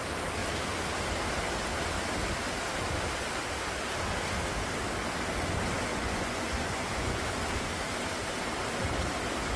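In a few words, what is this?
rain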